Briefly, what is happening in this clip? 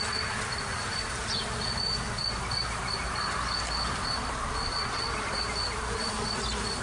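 Honeybees buzzing steadily at the entrance of a Warré hive as foragers fly in and out.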